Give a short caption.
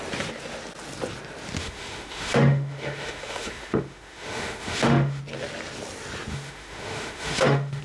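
Rye-and-wheat dough with chopped herbs being kneaded and slapped down into a plastic mixing bowl.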